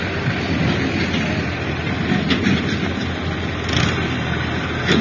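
John Deere 5050 tractor engine running steadily under heavy load while pulling two trailers stacked with sugarcane, with two sharp clicks in the second half.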